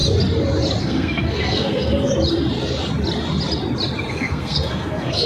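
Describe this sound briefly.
Pigeons cooing in short, low, repeated phrases, with many quick high-pitched bird chirps going on over them.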